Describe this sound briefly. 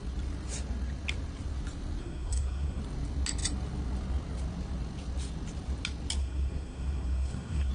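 Spoons stirring thick, wet Fevicol (PVA glue) slime mixture in a plastic bowl: soft squishing, with sharp clicks now and then as a spoon knocks the bowl's rim and side. A steady low hum runs underneath.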